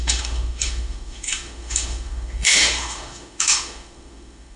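Small metal parts of a trigger airbrush clicking and scraping as they are worked apart by hand: a string of light clicks, then one sharp metallic click about two and a half seconds in and a lighter one a second later.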